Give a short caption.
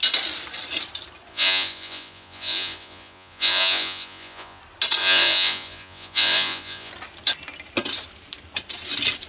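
Burning wood and embers scraped and raked across the floor of a wood-fired pizza oven with a makeshift wooden tool, in repeated strokes.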